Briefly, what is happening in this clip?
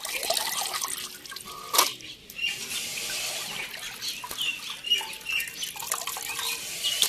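Small birds chirping repeatedly.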